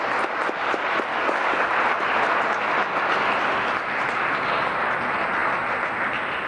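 Audience applauding after a band's performance, a dense patter of many hands clapping that begins to fade near the end.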